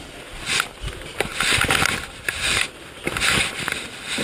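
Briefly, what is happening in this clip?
Footsteps on a gritty concrete floor and the rattle of gear being carried.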